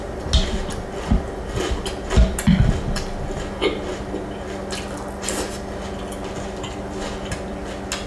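Close-up eating of cereal in milk: wet chewing and mouth clicks, with a wooden spoon knocking and scraping in a glass bowl. The loudest clicks come about half a second in and around two and a half seconds in, and they thin out after that.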